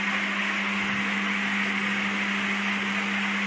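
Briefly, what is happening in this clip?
A steady low hum with an even, constant hiss behind it: unchanging room noise with no speech.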